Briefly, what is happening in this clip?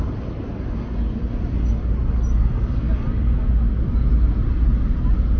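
City street ambience at a busy crosswalk: steady traffic rumble with people passing on foot.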